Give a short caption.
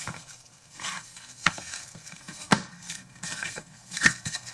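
Thin wooden craft-kit pieces being handled and fitted together on a table: a steady run of light clicks, knocks and taps of board against board.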